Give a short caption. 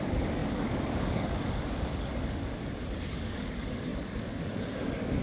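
Steady low rumble of wind buffeting a phone's microphone, with a faint hiss above it.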